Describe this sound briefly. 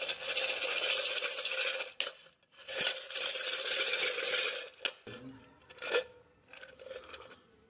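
Metal power-tool parts being cleaned. Faint handling clicks come first.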